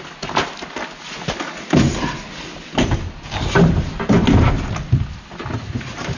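Folding camping chair being handled and set in place: clacks and knocks of its metal frame and fabric rustling, with several louder thumps in the middle.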